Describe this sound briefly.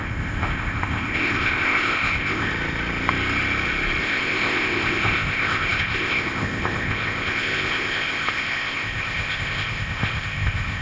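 Small Honda motorbike's engine pulling away and running along a road, with wind and road noise on the microphone.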